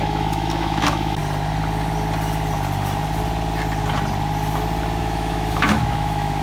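An engine running steadily at an even speed, with a sharp knock about half a second in and a louder knock near the end.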